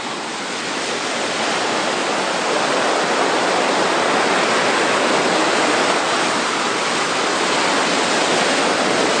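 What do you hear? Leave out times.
Wind buffeting the microphone and water rushing past the hull of a rigid inflatable boat under way at speed, a steady roar of noise that swells and eases several times.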